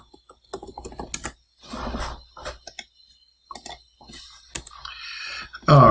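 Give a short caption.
Typing on a computer keyboard: irregular runs of key clicks.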